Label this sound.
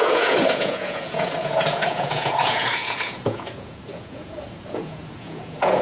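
pouring liquid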